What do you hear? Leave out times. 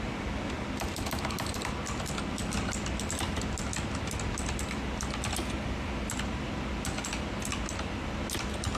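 Typing on a computer keyboard: irregular runs of quick key clicks, some pauses between runs, over a faint steady hum.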